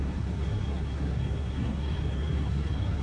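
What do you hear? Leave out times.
Helicopter cabin noise in flight: a steady, loud low rumble from the engine and rotor, with a faint high whine over it.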